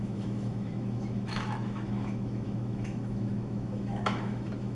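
A few light clinks and taps of metal assembly hardware (bolts, Allen wrench) being handled on a wooden table, the sharpest about four seconds in, over a steady low hum.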